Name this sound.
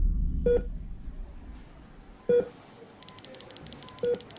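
heart monitor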